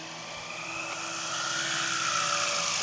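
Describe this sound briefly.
Motor and propeller of a radio-controlled model Demoiselle monoplane, a steady high-pitched whine.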